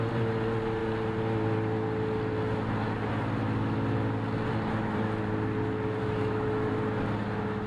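Straight-piped Lamborghini Murciélago LP640 V12 droning steadily at an even cruise, heard from inside the cabin. It fades out quickly near the end.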